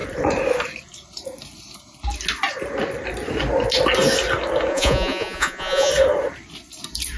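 Close-up eating sounds: wet chewing and lip-smacking, with fingers squishing curry and rice against a metal plate, heard as many short wet clicks over a steady low hum.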